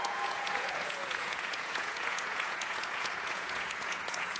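Audience applauding steadily, dense clapping, with a drawn-out whoop that falls away about a second in.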